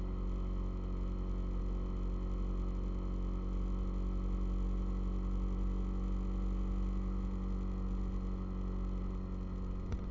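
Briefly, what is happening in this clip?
Motorcycle engine running under way.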